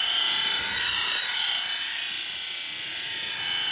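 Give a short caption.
Carbon-steel cleaver blade, cut from a truck leaf spring, ground against a spinning grinding wheel: a steady, mostly high-pitched grinding hiss of steel on abrasive.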